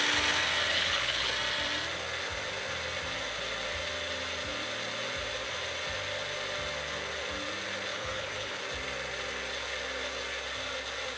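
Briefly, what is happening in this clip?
Magic Bullet personal blender pureeing avocado, cilantro and yogurt. A clunk as the cup is pressed down onto the base.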